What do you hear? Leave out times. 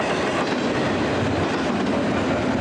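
BNSF intermodal freight train's double-stack container well cars and trailer flatcars rolling past at speed: loud, steady noise of steel wheels on rail, with no breaks.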